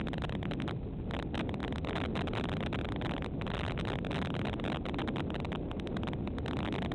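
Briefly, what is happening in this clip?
Loud, harsh static-like rush from a helmet-mounted camera's microphone while cycling: wind buffeting the mic, full of short crackles and rattles as the bike rolls along.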